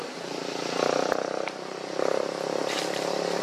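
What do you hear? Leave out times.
A motor vehicle engine running steadily.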